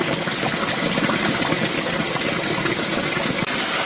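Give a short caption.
Steady rushing noise of flowing water.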